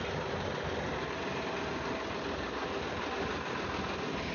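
Sonalika DI 745 III tractor's diesel engine idling steadily.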